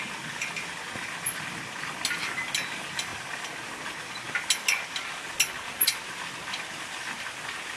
the flag over paradise, Rovinjsko Selo
flag and fountain sounds
Rovinj, Croatia